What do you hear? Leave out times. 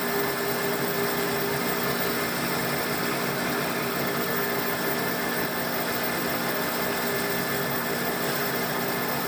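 Monarch metal lathe running while a carbide insert turns a 1144 Stressproof steel shaft, chips peeling off the cut: a steady machine hum under the hiss of the cut.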